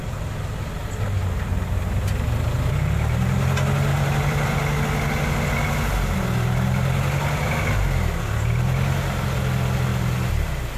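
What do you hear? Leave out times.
Dump truck engine running at idle.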